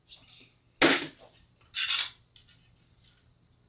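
A sharp knock about a second in, then a brief scraping rustle a second later and a few faint ticks: small hardware and tools being handled on a workbench.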